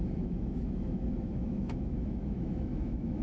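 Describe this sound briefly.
Cabin noise of a jet airliner in its climb after take-off, heard at a window seat over the wing: a steady, deep rumble of the underwing turbofan engine and airflow, with a few faint steady hums above it.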